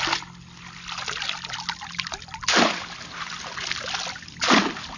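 Water trickling and dripping in a shallow pool as a cast net is handled, with three short splashes: one at the start, one a little past halfway and one near the end.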